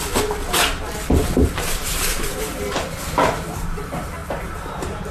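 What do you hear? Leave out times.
Hands unsealing and opening a cardboard trading-card hobby box. There is scattered rubbing, peeling and crinkling of the wrap and box, broken by a dozen or so sharp clicks and light knocks as the lid and inner pieces are handled.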